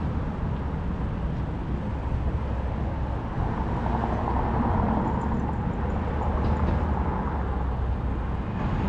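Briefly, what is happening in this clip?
City street traffic heard from a moving bicycle: a steady rumble of cars and road noise.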